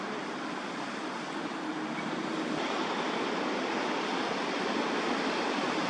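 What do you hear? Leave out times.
Steady wash of distant city road traffic, with no clear calls or tones.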